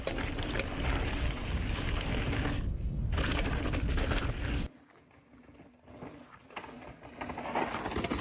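A mountain bike, a Merida Big 9 hardtail, ridden over a dirt trail, with wind rumbling on the microphone over tyre and trail noise. The noise drops suddenly about four and a half seconds in, then builds again with scattered rattles and clicks toward the end.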